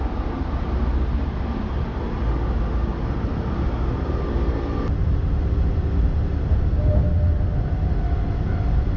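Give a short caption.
Narrow-gauge electric commuter train running along the track, heard from inside the car: a steady low rumble of wheels and running gear.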